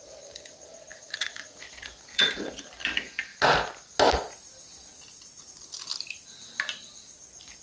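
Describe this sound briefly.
Eggs being cracked and their shells pulled apart over a stainless steel bowl of batter: light shell crackles.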